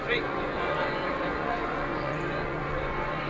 Walking around the square, Church bells, A lot of tourists, Footsteps
11 May, 11:53